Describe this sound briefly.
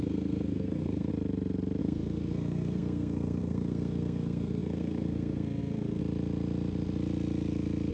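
Dirt bike engine idling steadily.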